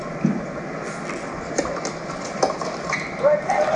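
Scattered light clicks and taps of tennis string and a stringing-machine clamp being handled while a knot is tied off.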